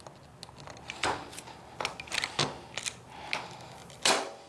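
Hand pop riveter squeezed several times to set an aluminum rivet, giving a series of sharp clicks. The loudest snap comes about four seconds in as the rivet's mandrel breaks off.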